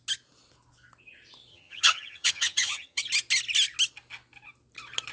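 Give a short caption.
Pet budgerigars chattering and warbling: bouts of fast clicks and chirps, broken by a few short pauses.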